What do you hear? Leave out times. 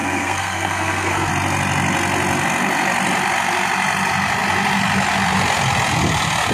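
Mahindra 595 DI tractor's diesel engine running steadily under load as it pulls a rotavator through a flooded paddy field, the rotavator churning wet mud and water.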